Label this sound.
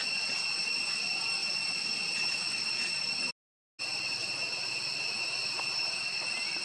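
insects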